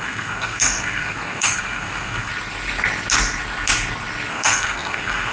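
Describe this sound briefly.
Computer mouse clicking: about a dozen faint, sharp clicks at irregular spacing, some in quick pairs, as an on-screen chart is clicked and dragged.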